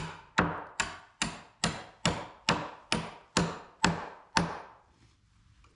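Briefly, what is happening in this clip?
Cordless drill boring into a wooden plank in four runs, its whine shifting in pitch as the bit bites.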